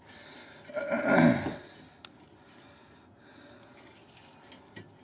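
A short, falling grunt from the mechanic about a second in, then a couple of faint clicks as the exhaust gasket is seated at the pipe flange by hand.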